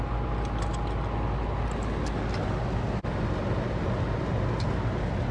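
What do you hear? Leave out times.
Goodman 5-ton air-conditioner condensing unit running, a steady drone of its outdoor fan and compressor with a low hum. A few clicks.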